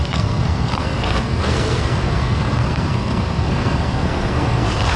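Steady outdoor background noise in woodland, with a few faint clicks.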